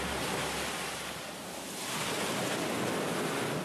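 Sea surf breaking and washing over shoreline rocks, a steady rush of surf that swells louder about two seconds in.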